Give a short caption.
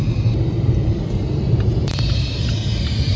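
Engine and road noise heard inside a moving vehicle's cabin.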